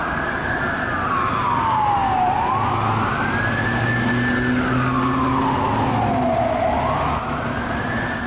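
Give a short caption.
Siren of a 2015 International TerraStar rescue ambulance on an emergency run.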